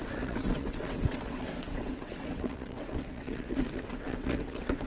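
Mountain bike rolling fast over a dirt trail: steady tyre and ground rumble with frequent small rattles and knocks from the bike.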